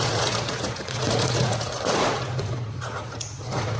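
Packaging rustling and crinkling as small boxed toy horses are handled and unpacked, with one sharp knock about two seconds in and a smaller click later.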